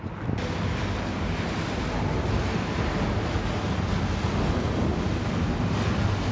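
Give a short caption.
Loud, steady rush of wind buffeting the microphone mixed with water noise, with a low rumble underneath.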